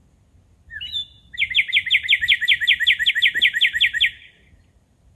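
A songbird singing: a few short introductory notes, then a fast, even trill of repeated down-slurred notes, about six a second, lasting nearly three seconds.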